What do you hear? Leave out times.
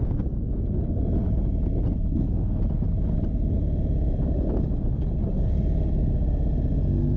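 Indian Chief Bobber V-twin cruiser motorcycle being ridden on the road, heavy wind rushing over the rider's camera microphone.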